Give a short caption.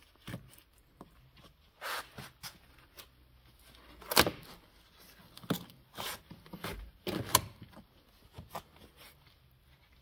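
Irregular scrapes, knocks and tearing from carpet and felt underlay being pulled up off a car's floor pan by hand.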